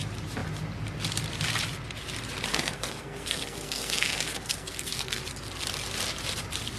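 Paper and cellophane wrapping crinkling and rustling in short irregular bursts as it is unfolded by hand.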